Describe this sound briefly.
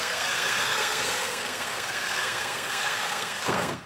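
Electric motor and gear drive of a small radio-control robot car running, its whine rising and falling as it speeds up and slows.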